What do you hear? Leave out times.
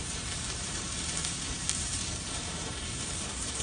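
Large homemade white flare of potassium nitrate, sulfur and flake aluminum burning with a steady hiss.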